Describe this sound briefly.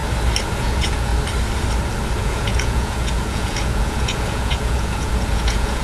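A person chewing a mouthful of pizza slider close to the microphone.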